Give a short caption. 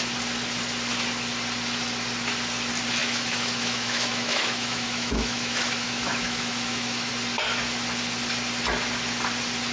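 Burger patties sizzling in a frying pan, a steady hiss, with scattered sharp knocks of a knife cutting slices from a block of cheese on a wooden cutting board.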